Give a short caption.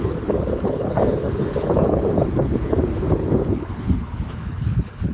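Wind buffeting the microphone over the road noise of a slowly moving car.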